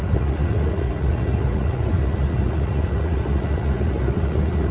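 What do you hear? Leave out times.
Hydraulic excavator's diesel engine running steadily while the machine works, a constant deep rumble with a steady hum above it.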